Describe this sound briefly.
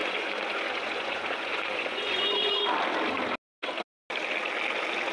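Cabbage curry simmering in a metal pan on the stove: a steady bubbling hiss that cuts off briefly several times, with a few short high chirps.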